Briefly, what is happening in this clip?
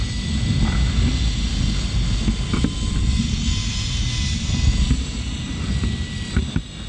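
Zipline trolley running fast along a steel cable: a steady whine from the pulley wheels over heavy wind buffeting on the microphone.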